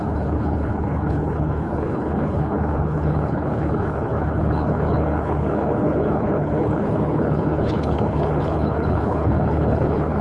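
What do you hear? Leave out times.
Diesel train engine running steadily with a low drone of several tones, slowly growing louder as the train approaches.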